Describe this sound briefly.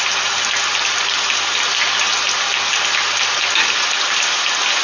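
Marinated banana-peel strips frying in oil in a non-stick pan: a steady, dense sizzle of fine crackles.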